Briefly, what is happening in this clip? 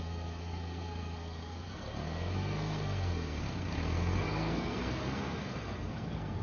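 A car engine starting with a sharp burst.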